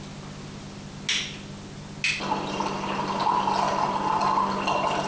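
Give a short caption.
A few short knocks and two sharp clicks of kitchen crockery.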